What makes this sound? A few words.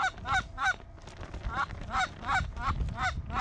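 goose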